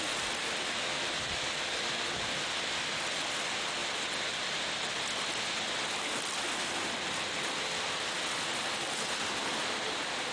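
Small surf washing onto a beach as a steady rush, with the faint steady drone of a jet ski engine running out on the water.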